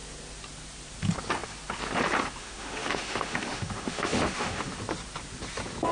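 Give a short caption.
Paper rustling and hands handling the open CB set.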